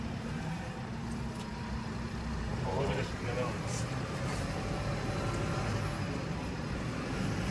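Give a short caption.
Deutz-Fahr 6135C tractor engine running, heard from inside the cab as a steady low drone that rises and falls a little as the tractor moves slowly.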